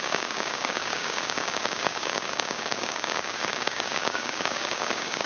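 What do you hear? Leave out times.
Heavy, steady rainfall.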